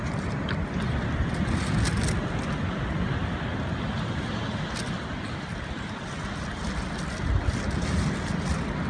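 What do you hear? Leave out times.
Steady low rumble of wind and ocean surf, with a few faint clicks scattered through it.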